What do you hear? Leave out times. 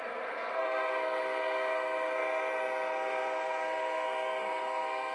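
Onboard sound system of an MTH RailKing O-scale SD45 model diesel locomotive playing running sounds.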